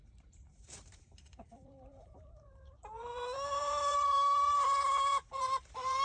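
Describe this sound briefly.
A chicken making three long, loud calls.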